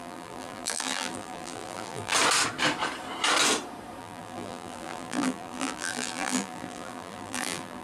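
Technics RS-M51 cassette deck's transport keys being pressed and its mechanism engaging: about ten sharp mechanical clicks and clunks, unevenly spaced, some in quick clusters.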